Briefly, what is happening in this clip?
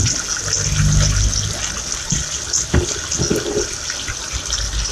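Chopped onion, garlic, ginger and bay leaves sautéing in hot oil: a steady sizzle with small crackles. A ladle knocks and scrapes against the pan a few times.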